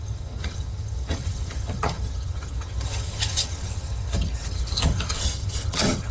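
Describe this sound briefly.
Scattered clicks, knocks and scraping of hands working the air-conditioning pipe fitting and pipes loose from a car's condenser: metal and plastic handling.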